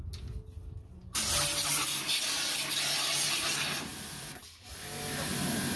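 Pressure washer spraying water over a car's engine bay: a loud steady hiss that starts about a second in, stops briefly a little past the middle, then starts again.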